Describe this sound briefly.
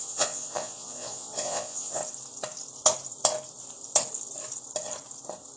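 Minced garlic sizzling in hot oil in an aluminium wok, with a metal spoon scraping and clinking against the pan as it is stirred.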